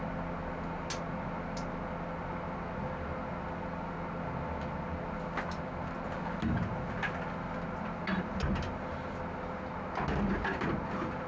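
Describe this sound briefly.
Peugeot 106 race car's engine idling steadily, heard from inside the cabin.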